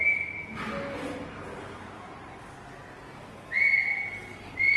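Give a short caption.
A series of about six clear, high whistled notes, all near the same pitch.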